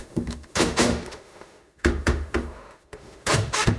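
Metal door-lock hardware on a steel door, a deadbolt and lever handle, clicking and rattling as it is loosened and shifted. The clicks come in several quick clusters, loudest about a second in and again near the end.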